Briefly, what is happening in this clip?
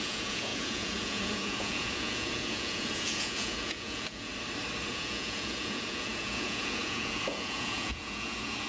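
A steady, loud rushing hum with a faint whine runs under chicken curry simmering in a non-stick pan while a ladle stirs it.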